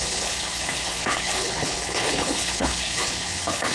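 Ground beef and onions sizzling in a frying pan while two wooden spoons stir and scrape through it. A few sharp, irregular knocks of the spoons against the pan.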